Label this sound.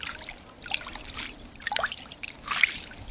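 water lapping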